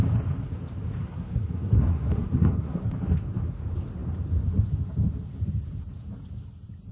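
A low, irregular rumble that fades out over several seconds at the close of a metal track, with faint scattered crackles above it.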